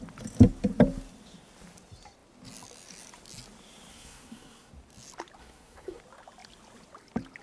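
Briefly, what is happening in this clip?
An angler playing a fish on a fly rod from an inflatable pontoon boat: irregular rustles, knocks and water sounds.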